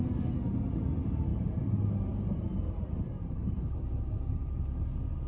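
Cabin sound of an Alexander Dennis Enviro 300 single-deck bus under way: a steady low engine and road rumble that eases slightly about two-thirds through, with a brief faint high whistle near the end.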